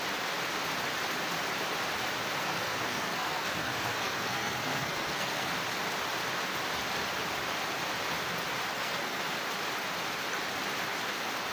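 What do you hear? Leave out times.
Heavy rain falling steadily on roofs and puddled ground, with water running off the roof edges.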